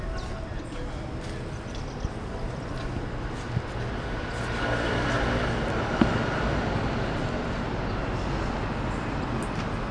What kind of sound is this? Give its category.
Sound effects > Human sounds and actions